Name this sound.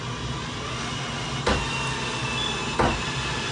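wooden stand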